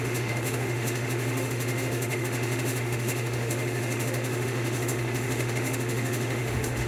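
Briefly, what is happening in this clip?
Wood lathe running steadily with a long drill bit spinning in a headstock drill chuck, boring lengthwise into a turned wooden chair spindle fed onto it by hand. A constant low motor hum under an even whirr, with no change in speed.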